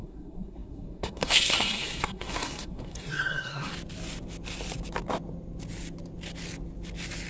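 A dry sand-cement cast crushed and crumbled by hand over a bowl of sifted sand: a loud crunch about one and a half seconds in as it breaks, then a run of short gritty crunches and sprinkles of falling grit. A brief high squeak sounds about three and a half seconds in.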